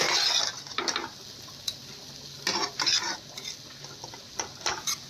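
Chicken chowmein stir-frying over high flame: a metal spatula scraping and tossing noodles in a pan in irregular strokes, over a steady sizzle.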